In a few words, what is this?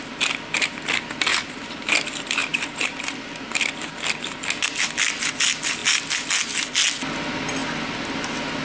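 pepper grinder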